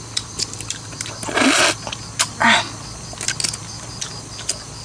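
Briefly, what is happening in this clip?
Cooked eggs' shells being cracked and peeled by hand: many small sharp clicks.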